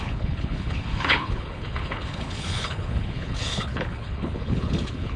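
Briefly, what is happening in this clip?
Wind buffeting the microphone on a sailing yacht's deck, a steady low rumble, with irregular short clicks and rattles as the mainsail is handled at the mast.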